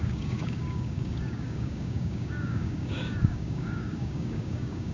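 Birds calling in a run of short, arching calls over a steady low rumble, with a single sharp knock about three seconds in.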